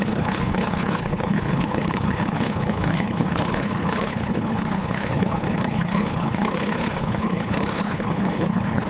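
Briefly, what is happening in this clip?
Quarter midget race car's small engine running steadily at low speed, heard close up from an onboard camera, with other cars' engines alongside.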